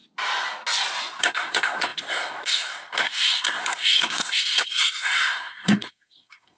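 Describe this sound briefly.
Small neodymium magnet balls clicking as they snap onto one another, in quick runs of sharp clicks, with scraping and rustling as strips of balls are slid and rolled across a table.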